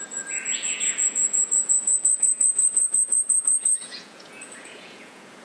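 Asian stubtail singing: a run of very high-pitched, thin notes, about six a second, growing steadily louder over some four seconds and then cutting off abruptly. Fainter, lower calls of other birds come in briefly.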